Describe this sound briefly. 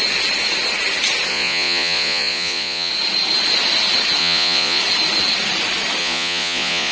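Steady night-forest ambience: an even hiss under a steady high-pitched drone.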